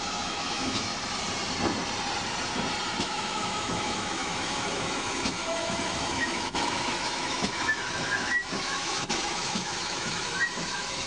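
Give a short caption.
Steam locomotive standing with a steady, loud hiss of escaping steam.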